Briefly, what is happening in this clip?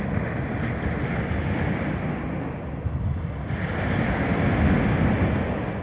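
Small sea waves breaking and washing up onto a sandy beach.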